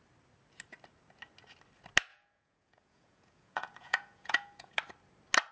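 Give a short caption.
Duracell AA NiMH rechargeable batteries and a plastic battery charger being handled: irregular sharp clicks, knocks and short rattles of hard plastic and metal-cased cells.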